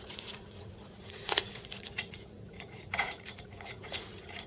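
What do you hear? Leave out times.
Scattered clicks and rustles of hands handling cable ties, brackets and a belt pulley on an aluminium CNC frame.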